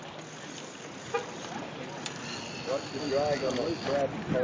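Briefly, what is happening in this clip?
Voices of people talking at a distance over steady outdoor background noise.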